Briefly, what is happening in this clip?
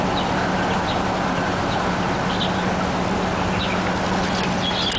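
Outdoor rural ambience.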